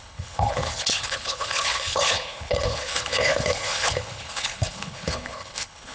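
A string of irregular light clicks and knocks from objects being handled, some with a brief ring, spread through the pause.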